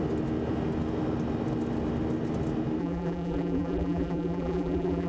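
Steady in-cabin drone of a Boeing 737-400's CFM56-3 turbofan engines in flight, with a constant hum of several tones over a rushing noise.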